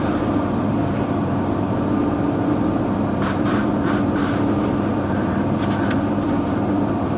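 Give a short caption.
A steady mechanical hum holding several fixed tones.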